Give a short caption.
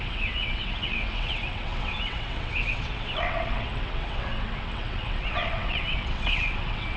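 Outdoor birds chirping in quick short notes.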